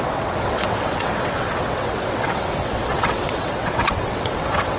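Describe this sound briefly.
Steady high-pitched insect chorus, a continuous pulsing trill, with a few sharp isolated clicks scattered through it.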